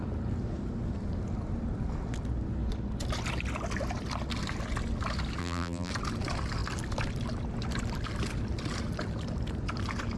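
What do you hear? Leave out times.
Boat engine running with a steady low hum while water splashes and sloshes.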